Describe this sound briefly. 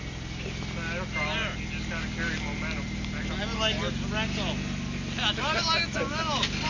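Jeep Wrangler engine running at low revs as it crawls over rocks.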